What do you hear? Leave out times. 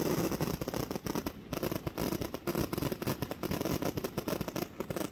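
Fireworks going off in a continuous rapid barrage: dense crackling and popping, with a few brief lulls.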